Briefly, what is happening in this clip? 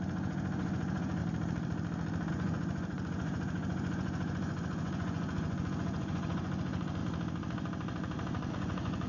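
Yanmar single-cylinder diesel engine of a two-wheel hand tractor running steadily with a fast chugging beat while pulling a moldboard plough through wet paddy mud.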